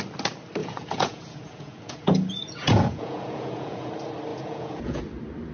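Knocks and clunks as a Harbor Freight garden cart loaded with firewood is pulled in over a doorway threshold, ending in a loud thump about two and a half seconds in. A steady low rumble follows near the end.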